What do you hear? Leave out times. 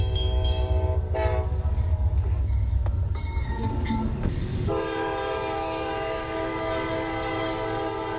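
Diesel freight locomotive's air horn sounding a multi-note chord over the heavy rumble of the train.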